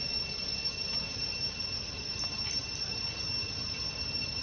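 Steady high-pitched insect drone, one unbroken whine that never changes, over a constant low rumbling background noise.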